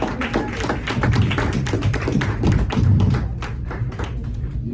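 A small audience clapping, thinning out about three and a half seconds in.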